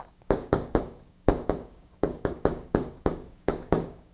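Chalk tapping and scratching on a chalkboard as short Korean letter strokes are written: a steady run of sharp taps, about four a second, each fading quickly.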